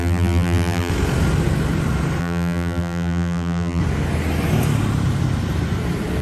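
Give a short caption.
Steady night street traffic of cars and motorbikes passing, with engines running and tyres on the road.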